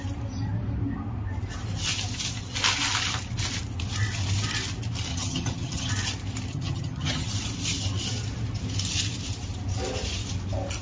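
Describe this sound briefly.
A handful of snap-pop firecrackers (paper twists filled with grit) rubbed and shuffled between hands, giving an irregular dry rustling and crinkling.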